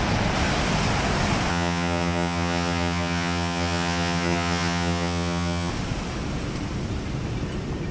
woudsend: midstrjitte - the city, the country & me: wooded area at the ship canal
stormy day (force 7-8), trees swaying in the wind, water laps against the bank
city, the country & me: june 13, 2013